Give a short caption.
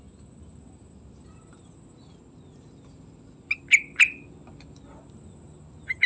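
Yellow-vented bulbul (trucukan) calling.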